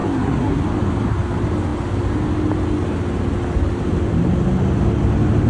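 Street traffic: the steady low rumble of vehicles running and passing, with an engine hum through it.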